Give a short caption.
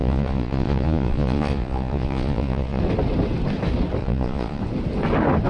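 Indian Railways express passenger train running at speed, heard from aboard the coach. The wheels keep up a steady rumble on the track.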